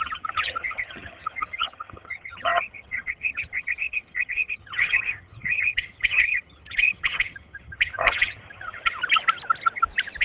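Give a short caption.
Female common quails calling: quick runs of short, high, chirping notes repeated over and over, with now and then a longer call sliding downward.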